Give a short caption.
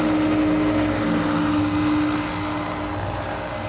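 Electric SAB Goblin Urukay RC helicopter spooling up.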